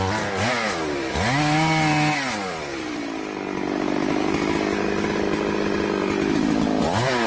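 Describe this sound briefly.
STIHL MS 382 two-stroke chainsaw cutting through fallen palm stems.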